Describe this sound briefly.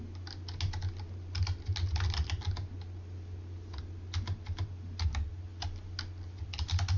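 Computer keyboard typing: irregular runs of keystrokes with short pauses between them, over a steady low hum.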